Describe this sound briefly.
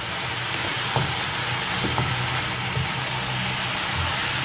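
Chicken and vegetables (shredded cabbage, carrot, green capsicum) sizzling steadily as they are stir-fried in a wok, with a spatula lightly scraping and tapping against the pan as it tosses them.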